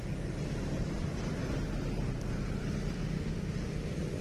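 Steady road-traffic noise from motorcycles and cars passing close by, their engines running in a continuous low drone.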